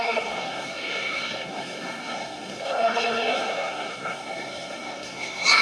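Goats bleating: two drawn-out bleats about three seconds apart, each held at a steady pitch. Near the end a louder, higher voice comes in.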